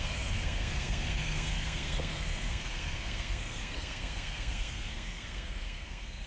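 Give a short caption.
Steady ambient noise.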